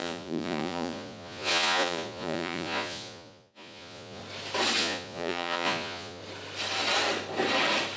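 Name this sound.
hand plane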